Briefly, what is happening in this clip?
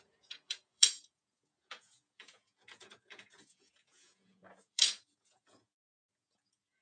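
Takadai braiding: tama bobbins clacking against one another and against the stand's rails as they are passed from side to side by hand. The irregular sharp clicks come in clusters.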